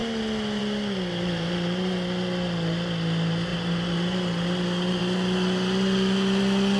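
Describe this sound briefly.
Diesel 4WD pickup truck engine at full throttle pulling a sled.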